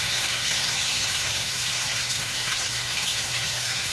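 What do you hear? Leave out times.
Diced potatoes with cumin seeds frying in oil in a black kadai, a steady sizzle that slowly softens, over a low steady hum.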